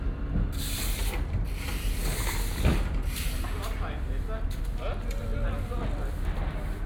maybachufer, wochenmarkt, fischstand - fischstand, marktende, strassenkehrer
09.09.2008 20:15
fischstand weg, arbeiter kehren die strasse
fish stand gone, workers cleaning the street